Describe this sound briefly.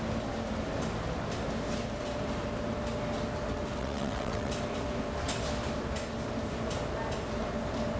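SMRT MRT train running, heard from inside the car at the door.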